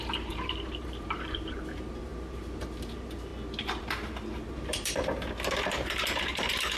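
Coffee poured from a bottle over ice in a glass. From about four and a half seconds in comes quick, steady clinking as the ice and a glass straw knock against the glass while the drink is stirred.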